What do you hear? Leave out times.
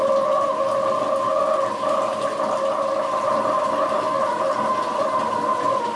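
Water running steadily into a bathtub.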